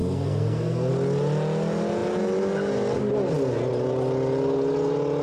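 Two hatchback cars accelerating hard from a standing drag-race start. The engine notes climb steadily, and one drops and climbs again about three seconds in as it shifts up a gear.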